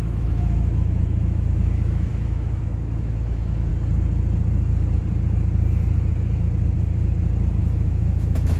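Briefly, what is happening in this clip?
Steady low rumble of a bus engine and its running gear, heard from inside the passenger cabin, with a constant low hum and the level dipping slightly now and then.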